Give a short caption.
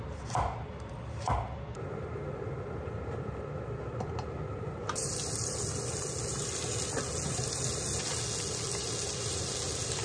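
Kitchen knife chopping on a wooden end-grain cutting board.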